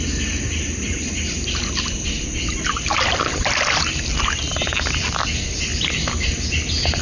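A steady high-pitched insect drone with scattered bird chirps over it; a brief louder rustle-like burst about two and a half to three and a half seconds in, and a held whistled note near the end.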